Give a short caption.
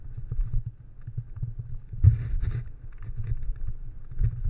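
Norco Torrent mountain bike riding fast down a dirt singletrack: the frame and parts rattle over the rough trail and wind rumbles on the microphone, with a few sharp knocks as the wheels hit bumps.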